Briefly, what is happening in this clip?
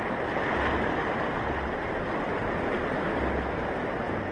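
Fast-flowing mountain river rushing over rocks and rapids: a steady, unbroken roar of moving water.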